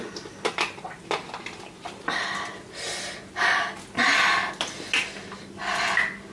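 A woman breathing hard in and out through her open mouth to cool the burn of very spicy ramen: about five loud, airy breaths, with a few short clicks before them.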